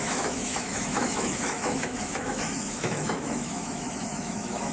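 Steel ladle knocking and scraping against a steel frying pan several times in the first half, over the steady rushing hiss of a gas burner under the hot pan.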